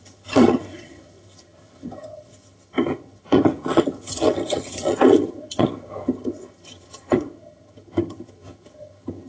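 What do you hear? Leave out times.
Metal parts clinking, scraping and rattling in irregular bursts, with a few sharp knocks, as a replacement washing-machine motor is handled and fitted into its mounting by hand.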